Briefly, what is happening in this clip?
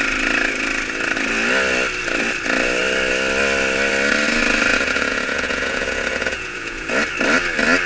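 Dirt bike engine heard from on board while riding, its pitch rising and falling again and again with the throttle and gear changes.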